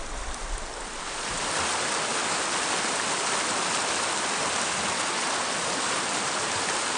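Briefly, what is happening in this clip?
Creek water rushing over rocks, a steady hiss of flowing water. For the first part a gusty low rumble of wind on the microphone rides over it.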